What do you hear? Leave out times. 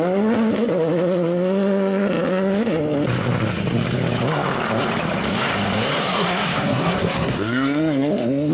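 Rally cars on a gravel stage, one after another, including a Ford Fiesta rally car and a Lada 2107: engines revving hard and falling back again and again as they change gear and lift for corners.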